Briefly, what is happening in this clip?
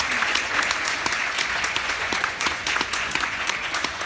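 An audience applauding: many people clapping steadily, with single sharp claps standing out from the crowd.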